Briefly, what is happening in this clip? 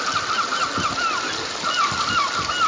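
Shallow stream rushing and splashing over rocks.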